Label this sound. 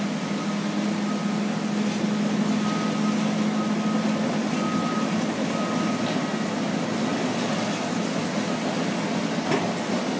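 bulldozer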